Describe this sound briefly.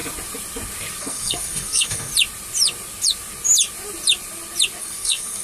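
Newly hatching Rhode Island Red chick peeping.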